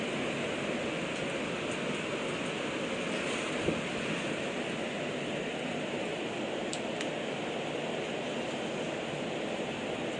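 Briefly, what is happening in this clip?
Heavy downpour falling steadily, a dense even hiss, with a few faint ticks.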